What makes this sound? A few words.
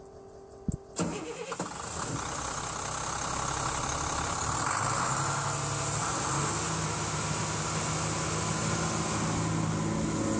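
diesel engine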